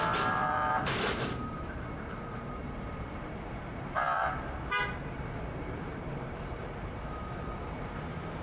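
Baggage carousel warning horn buzzing for about a second, with a few sharp knocks around it. A second, shorter blast comes about four seconds in, then a sharp click, over the steady hum of the hall.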